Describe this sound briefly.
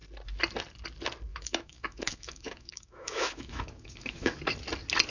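Close-miked eating sounds: barbecue chicken being bitten, crunched and chewed, with rapid clicks throughout.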